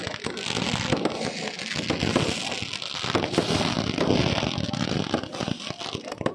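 Firecrackers going off in a rapid, continuous crackling barrage, with stretches of hissing.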